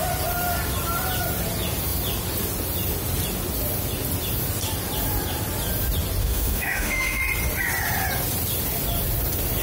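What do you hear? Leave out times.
Rooster crowing several times, faintly.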